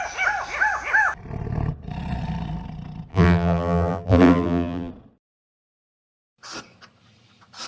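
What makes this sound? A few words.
wild animals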